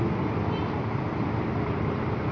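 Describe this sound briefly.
Steady traffic din of motorbike and car engines running on a flooded road, with no single sound standing out.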